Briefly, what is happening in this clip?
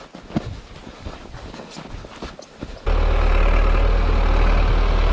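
Footsteps of a runner in snow, with clothing and camera handling noise as the runner goes along.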